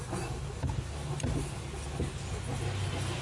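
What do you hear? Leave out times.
Hand tools and metal fasteners clicking, knocking and clinking while the bolt and nut on the spin-dryer motor pulley of a twin-tub washing machine are undone.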